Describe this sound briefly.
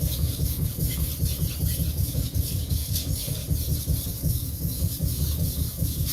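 Tojiro VG10 steel knife blade being stroked back and forth on an Arashiyama #6000 fine-grit whetstone, a steady run of quick, even rubbing strokes.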